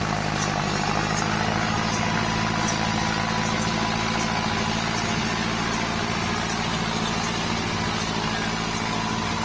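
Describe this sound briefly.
Mahindra Arjun Novo 605 DI-i tractor's diesel engine running steadily under load, driving a rotavator that churns soil and banana stalks, with faint scattered ticks over the steady drone.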